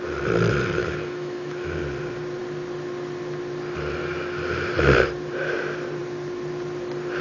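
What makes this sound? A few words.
pet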